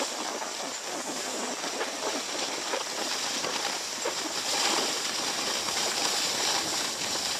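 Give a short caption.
Steady rushing noise inside a moving ski-resort gondola cabin, with small rattles and knocks throughout.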